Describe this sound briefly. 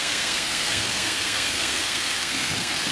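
Heavy rain pouring down in a storm: a loud, steady, dense hiss.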